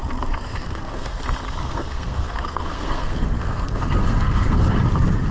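Mountain bike riding a dirt trail: a steady rumble of tyres and wind on the microphone, with frequent sharp rattles and clicks from the bike. The rumble grows louder near the end.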